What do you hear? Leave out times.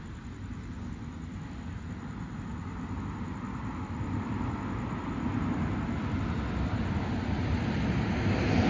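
Cars passing on a road.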